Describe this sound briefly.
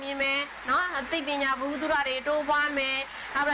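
A woman speaking Burmese in a continuous monologue, with no pauses.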